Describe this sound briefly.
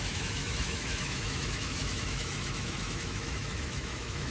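Automatic tunnel car wash spraying water and soap onto the car's windshield and body, heard from inside the cabin as a steady hiss over a low rumble.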